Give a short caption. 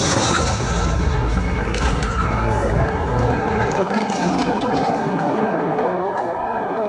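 An automatic car wash working over the car, heard from inside the cabin: a loud, steady rush and rumble.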